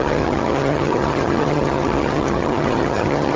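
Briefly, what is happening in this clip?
Steady noise of aquarium pumps and filtration, water moving with an unbroken low electrical hum beneath it.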